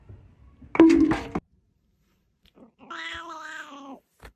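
A loud, harsh, short sound about a second in, then a domestic cat's drawn-out meow that slowly falls in pitch, lasting just over a second.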